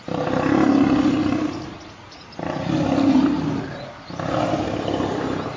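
Lions growling in a fight: three long, harsh growls, each about a second and a half, with short pauses between them.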